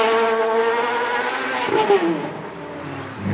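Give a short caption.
Sports car engine accelerating hard.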